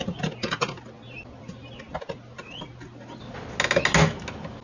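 Small plastic clicks and taps as a screwdriver presses against the white plastic ink-tube holder on an Epson L3116 printer's print-head carriage, with a louder run of sharp clicks about four seconds in.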